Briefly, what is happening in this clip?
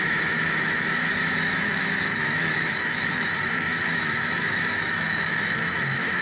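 Multirotor drone's electric motors and propellers running, heard close from the drone's own onboard camera: a loud, steady high hum, with lower tones that shift in pitch a few times as the motor speed changes.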